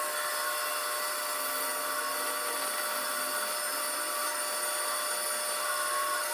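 Pegas scroll band saw running steadily as its narrow blade cuts through a plywood panel.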